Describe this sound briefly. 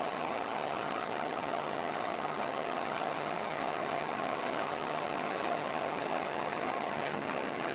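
Diesel-hauled train, a Class 47 locomotive hauling Class 52 Western D1009, moving slowly past: a steady diesel engine drone mixed with wheel and rail noise.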